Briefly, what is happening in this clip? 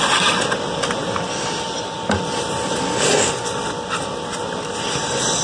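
Cards being handled and laid out on a desk: faint rustles and light clicks.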